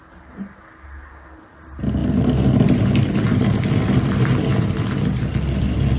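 Water beads (orbeez) pouring from a glass into a plastic tray of beads, a dense rush of many small wet patters. It starts suddenly about one and a half seconds in and trails off near the end.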